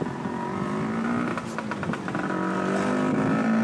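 Street traffic: a motor vehicle's engine running and drawing nearer, growing louder over the last two seconds.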